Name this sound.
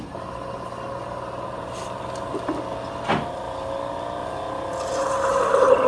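coffee maker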